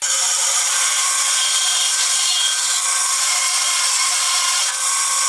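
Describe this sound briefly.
Benchtop table saw running and ripping thin wood strips.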